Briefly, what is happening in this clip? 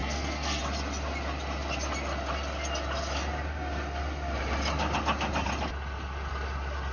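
Mini bulldozer's engine running steadily with a deep drone. A wavering high-pitched whine and scattered clanks sound over it.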